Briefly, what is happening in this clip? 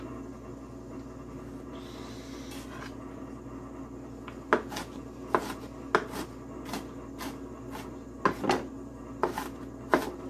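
Knife chopping an onion on a cutting board.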